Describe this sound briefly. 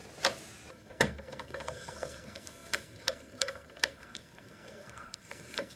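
Irregular small clicks, taps and scrapes of hands and a screwdriver working on the plastic case of a Philips D6350 cassette recorder during reassembly, with a few louder knocks scattered through.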